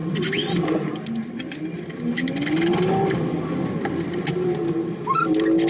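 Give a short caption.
Cordless DeWalt impact driver driving screws: the motor whirs up and down in pitch.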